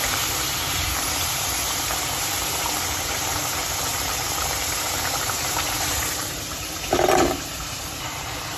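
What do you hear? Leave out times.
Potato wedges deep-frying in sunflower oil in a frying pan, a steady sizzle.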